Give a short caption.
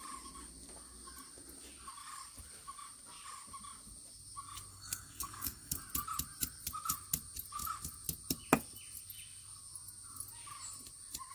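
Stone roller worked over a flat grinding stone, crushing grated coconut, shallots and green chillies with scraping and irregular stony clicks and knocks.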